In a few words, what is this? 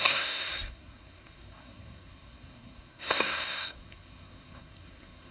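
human voice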